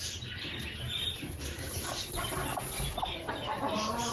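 Chicken clucking faintly: a few short clucks, the clearest a little under three seconds in and again about half a second later.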